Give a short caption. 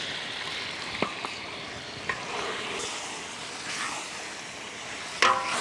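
Wok of fish paste, tamarind, peas and chilies cooking in liquid, giving a steady hiss.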